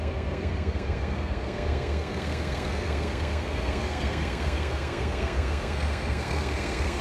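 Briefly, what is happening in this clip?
Column of Type 10 main battle tanks driving past at parade speed, with a steady, deep engine rumble and the noise of their running gear.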